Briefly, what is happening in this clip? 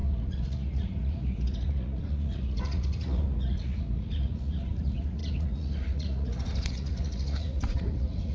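Outdoor ambience: small birds chirping now and then over a steady low rumble, with scattered short rustles and clicks.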